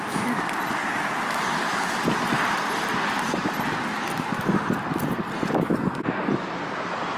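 Steady noise of busy highway traffic, with tyres and engines blending into one even wash. A few brief, sharper sounds poke through about two, three and a half and five and a half seconds in.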